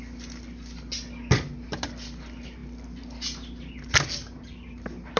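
A raw rack of pork ribs being handled and turned over in a disposable aluminium foil pan: a few sharp knocks and rattles of the thin foil, the loudest about one and a half seconds in, over a steady low hum.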